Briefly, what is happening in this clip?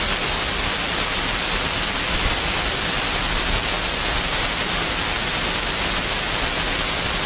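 Steady hiss of recording noise, a constant static with no tone in it. A few faint, brief low bumps rise above it.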